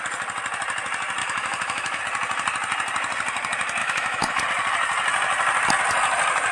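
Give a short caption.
Two-wheel power tiller's single-cylinder diesel engine chugging steadily under load as it drags a ladder leveller over ploughed soil.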